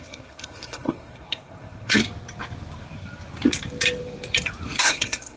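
Whole spices frying in hot oil, giving scattered sharp pops and crackles, the loudest about two seconds in and again near five seconds.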